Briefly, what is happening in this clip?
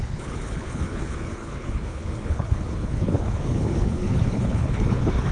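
Wind buffeting the action-camera microphone over the tyre noise of a mountain bike rolling quickly down a paved road, with a few small clicks and knocks.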